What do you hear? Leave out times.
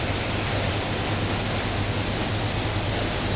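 Automatic tunnel car wash running: a steady rush of water spray and cloth curtains and brushes swishing over a car, over a constant low machine hum.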